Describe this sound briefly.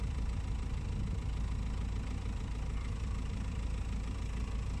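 Car engine idling steadily.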